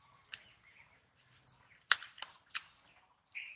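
Wet lip smacks and mouth clicks of a person chewing a mouthful of rice eaten by hand, with a few sharp smacks about one and a half to two and a half seconds in.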